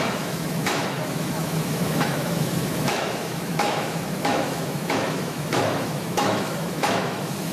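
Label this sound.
steam hammer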